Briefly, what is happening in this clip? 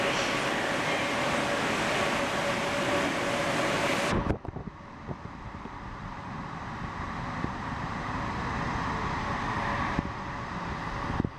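Moskva-2020 metro train pulling out of the platform: its running noise builds steadily as it gathers speed, with a brief electric motor whine.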